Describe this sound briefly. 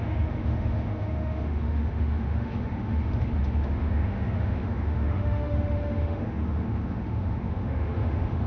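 Scania N94UD double-decker bus running at speed, heard from inside the saloon: a steady low engine rumble with a held drone and road noise.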